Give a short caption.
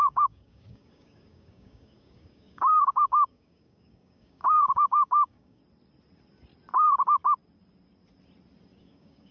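Zebra dove (perkutut) cooing.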